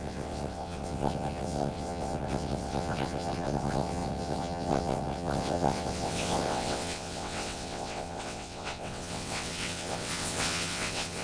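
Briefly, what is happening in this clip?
Volcanic sulphur-spring pool of grey mud-water boiling hard, bubbling and spluttering continuously, with steam vents hissing.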